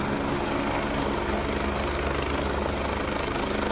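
Helicopter sound: a fast, even rotor beat over a steady engine hum and hiss.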